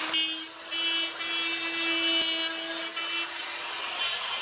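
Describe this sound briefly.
Handheld electric rotary grinder running steadily with a carbide burr cutting into a wooden carving: a grinding rasp over the motor's steady whine.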